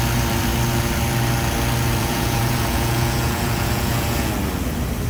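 A hot-air balloon's propane burner firing into the envelope with a steady rushing noise, over an engine-driven inflator fan running with a steady hum that drops in pitch about four and a half seconds in.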